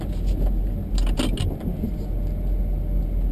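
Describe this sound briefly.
Jeep Grand Cherokee driving slowly over rough off-road ground, heard from inside the cabin: a steady low engine and road rumble with jingling rattles, and a few sharp knocks as it goes over bumps.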